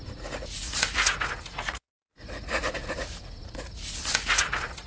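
Pen scratching on paper as someone writes in a notebook, in short faint irregular strokes over a low room hum. The sound drops out completely for a moment about two seconds in.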